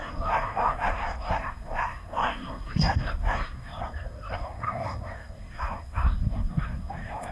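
A dog barking over and over in short, high-pitched calls, about three a second. A dull thump comes about two and a half seconds in, and another low bump comes near the end.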